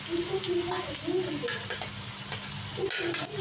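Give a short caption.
A perforated metal spoon scraping and clinking against a plate and an aluminium pot as a saucy vegetable mixture is spooned onto rice.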